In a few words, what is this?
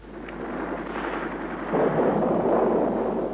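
rumble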